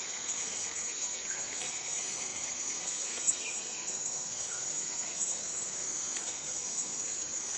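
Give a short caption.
Borneo rainforest ambience: a steady, high-pitched drone of cicadas.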